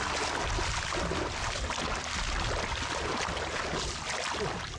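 Feet wading through shallow, muddy paddy water, each step a splash, about two a second in an uneven rhythm.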